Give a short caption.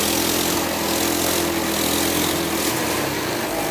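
Motor-driven silage machinery running with a steady hum.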